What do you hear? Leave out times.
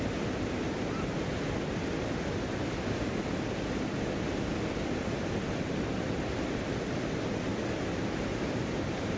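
Water pouring over a concrete weir into a river pool: a loud, steady rush of falling water.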